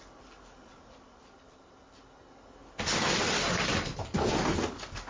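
Two loud scraping, rustling noises from something unseen, the first starting about two and a half seconds in and lasting about a second, the second following straight after; faint ticks come before them.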